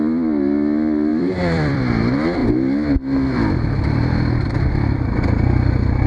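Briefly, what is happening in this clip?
Motocross dirt bike engine ridden hard, revving up and down through the gears, its pitch rising and falling repeatedly.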